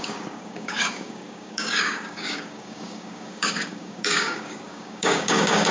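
Metal ladle stirring a thick curry gravy in a pan, scraping and knocking against the pan, with a quick run of strokes near the end.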